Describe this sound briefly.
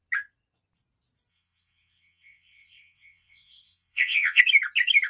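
Yellow-vented bulbul singing.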